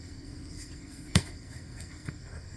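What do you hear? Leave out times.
Short stretches of voices, a child's among them, over a steady high insect chirring, with low rumbles on the microphone now and then and a few sharp clicks.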